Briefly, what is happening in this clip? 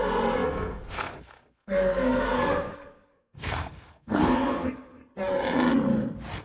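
A bull bellowing.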